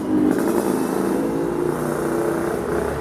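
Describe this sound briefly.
Motorcycle engines running as motorcycles ride along a street toward the listener, the engine note drifting up and down a little.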